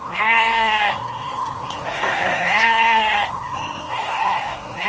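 Sheep bleating repeatedly: about five long, wavering bleats, some of them overlapping.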